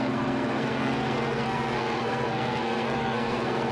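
Bedford six-cylinder 5-litre petrol engine of a Green Goddess fire appliance running steadily under load from inside the cab, pulling slowly up a steep hill in second gear. The note shifts slightly about a second in.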